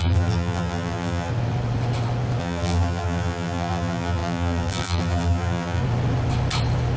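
Pliers crimping metal clips onto the galvanised wire mesh of a magpie trap's panels: a few short, sharp metallic clicks, one near the start, a quick pair about four and a half seconds in and another about a second later. A steady low hum sits underneath.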